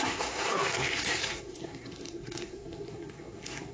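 Plastic zip-lock parts bags crinkling and rustling as they are lifted out of a cardboard box, busiest in the first second and a half, then a few faint rustles.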